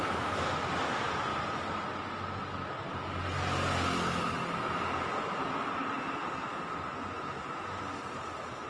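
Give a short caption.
Road traffic.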